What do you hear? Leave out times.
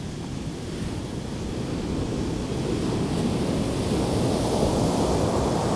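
Surf on a sandy beach.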